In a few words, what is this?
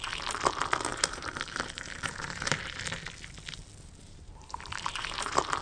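water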